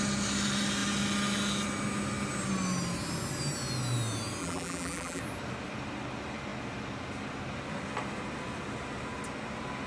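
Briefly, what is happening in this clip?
Water-cooled CNC router spindle milling aluminium sheet.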